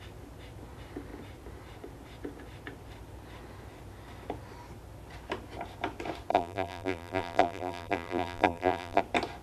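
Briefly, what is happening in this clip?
Hand screwdriver driving a wood screw into a wooden box.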